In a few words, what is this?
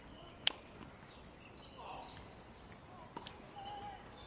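tennis ball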